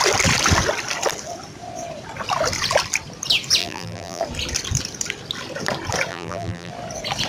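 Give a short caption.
Water splashing and sloshing as someone wades waist-deep through floodwater, with a few sharp clicks.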